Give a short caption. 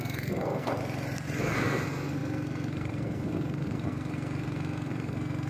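Motorcycle engine running at a steady pace while riding, a low even hum mixed with wind and road noise.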